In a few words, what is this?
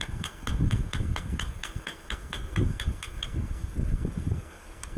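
hammer and chisel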